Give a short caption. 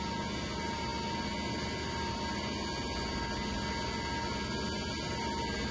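Steady drone of running chiller-plant machinery, pumps and motors, with a constant hum and a high whine over it.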